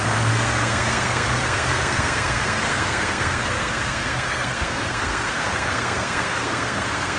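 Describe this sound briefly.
Heavy rain and floodwater making a steady rushing noise across a flooded street.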